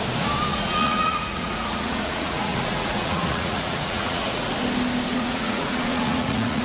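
Steady rush of water pouring and splashing into a shallow children's splash pool.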